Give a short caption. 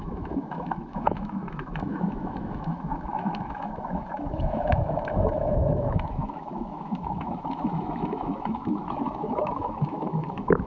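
Muffled water sloshing and gurgling around a swimming snorkeller, with scattered small clicks.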